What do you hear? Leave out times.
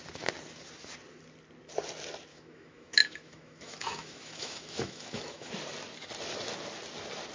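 Plastic bubble wrap crinkling and rustling as it is handled and unwrapped, with many short, sharp crackles.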